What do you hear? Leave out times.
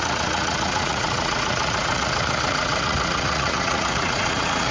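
John Deere 5425 tractor's 4.5-litre four-cylinder turbo diesel running steadily at idle.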